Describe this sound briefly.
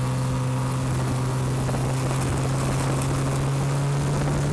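Snowmobile engine running loud and steady under way, heard from the sled itself.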